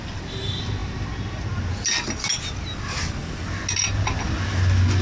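Small steel parts of a diesel injection pump being handled on the bench, clinking against each other and the pump body: a few sharp metallic clicks near the middle and another short cluster about a second and a half later, over a low steady hum.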